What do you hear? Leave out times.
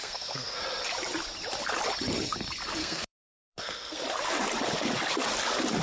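River water sloshing and splashing irregularly as someone wades through the shallows, with wind noise on the microphone.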